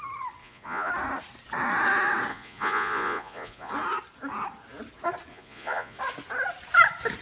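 Two-week-old Labrador retriever puppies whining and squealing in a string of high-pitched cries, a few held longer and many short, the loudest near the end. Wood shavings rustle as they crawl over one another.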